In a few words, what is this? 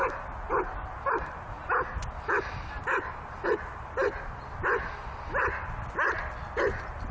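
dog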